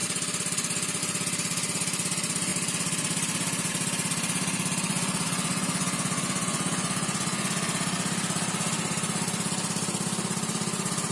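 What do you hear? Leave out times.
Small engine in the floor well of a wooden river longboat, running steadily as the boat travels, with a continuous low drone.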